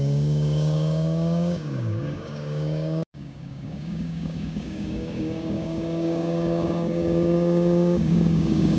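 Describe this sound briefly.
Motorcycle engines accelerating hard out of a hairpin bend, the pitch climbing with engine speed and dropping sharply at upshifts.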